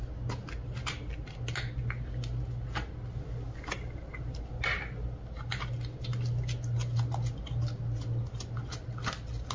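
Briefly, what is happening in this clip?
Slime being squished and worked by hand, giving a steady run of small sticky clicks and crackles with a few louder snaps. A faint steady low hum runs underneath.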